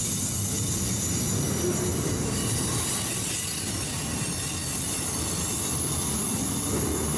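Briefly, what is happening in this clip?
Long freight train of enclosed autorack cars rolling steadily past, the wheels rumbling on the rails with a high-pitched wheel squeal that comes and goes.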